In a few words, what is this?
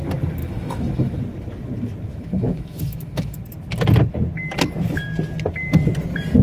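car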